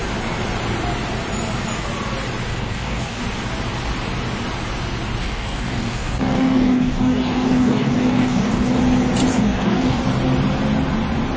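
Car cabin noise from a car driving in city traffic: a steady rumble of engine and road noise. About six seconds in, a louder, steady hum sets in.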